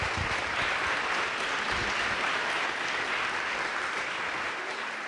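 Audience applauding in a hall, a steady patter of many hands that eases off near the end.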